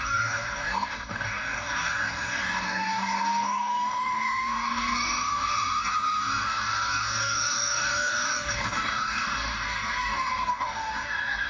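Super Unlimited Mustang race car's engine heard from inside the cockpit, accelerating in fourth gear with its pitch rising steadily for about seven seconds. Then the throttle comes off and the pitch falls as the car slows.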